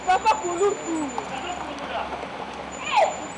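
A Mitsubishi minivan's engine idling with a steady low rumble, as voices call out over it.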